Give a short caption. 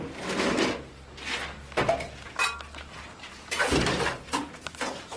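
Steel mason's trowel tapping and scraping on clay bricks and lime-cement mortar: an irregular run of sharp clinks, knocks and short scrapes.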